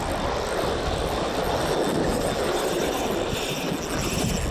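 Steady rushing noise of sea waves washing over shoreline rocks.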